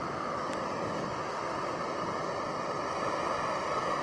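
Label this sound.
camp stove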